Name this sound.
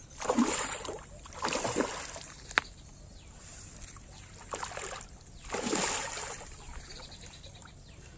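fish splashing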